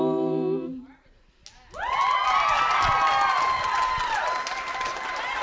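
An a cappella group's final held chord fading out about half a second in. After a brief pause, the audience cheering, whooping and clapping.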